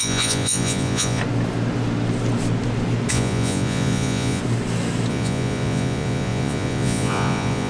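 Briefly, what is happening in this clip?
Scattered light metallic clicks and clinks of hand tools on the rocker gear of a Paccar MX-13 diesel during a valve lash adjustment, over a steady low hum.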